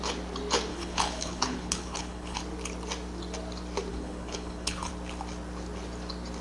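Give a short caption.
Person chewing a mouthful of burger and french fry with the mouth closed: soft, scattered wet clicks and smacks over a steady low hum.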